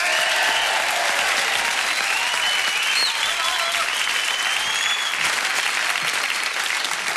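Studio audience applauding steadily, with a few cheers over the clapping.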